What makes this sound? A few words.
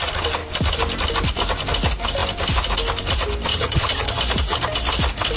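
noise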